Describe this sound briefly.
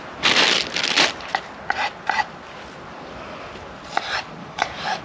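Kitchen knife cutting onion on a wooden chopping board: slow, separate knocks of the blade meeting the board.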